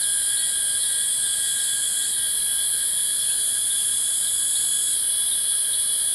油茶園, 五城村 Yuchih Township - early morning
Cicada sounds, Birds called, early morning
Zoom H2n MS+XY +Spatial audio
Nantou County, Yuchi Township, 華龍巷43號